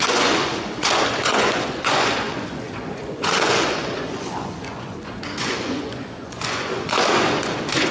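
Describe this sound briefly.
Several Daisy Model 499 BB guns being fired in turn by shooters on a firing line. About a dozen sharp, irregularly spaced shots, each with a short echo in a large hall.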